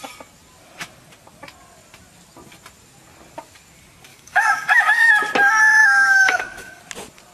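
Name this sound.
rooster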